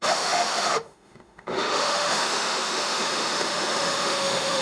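Power drill-driver driving a screw into wood: a short burst, then a longer steady run of about three seconds as the screw goes home.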